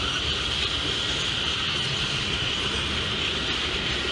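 Union Pacific freight train of refrigerated boxcars rolling steadily past, its wheels rumbling on the rails, with a steady high hiss over the rumble.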